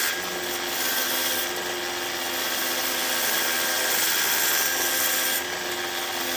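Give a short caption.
Wood lathe running with a steady motor hum while a turning gouge cuts the outside of a large jacaranda bowl blank. The hiss of the cut swells and fades as the tool is pushed along.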